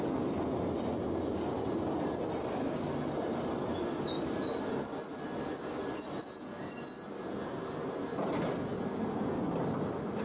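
London Underground 1973 stock Piccadilly line train running into a platform and braking. Its rumble fades while short high-pitched squeals sound for the first seven seconds or so. About eight seconds in, a brief louder burst of noise comes as the train stands and its doors open.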